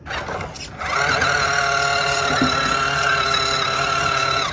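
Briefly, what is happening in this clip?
RC car's electric motor and gearbox whining.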